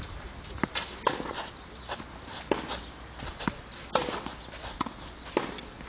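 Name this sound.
tennis racket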